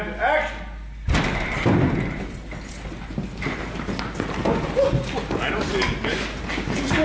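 Voices at first, then a single loud thud about one and a half seconds in, followed by a group of people walking and shuffling on a hard floor in a large, echoing hall, with scattered voices.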